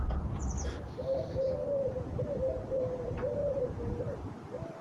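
A pigeon cooing faintly, a run of soft low coos repeated one after another with a short break before the last one.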